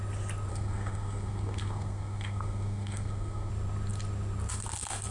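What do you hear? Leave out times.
A person chewing mouthfuls of wet fried noodles close to the microphone.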